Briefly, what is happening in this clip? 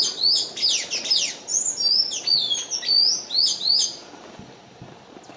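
Songbirds chirping.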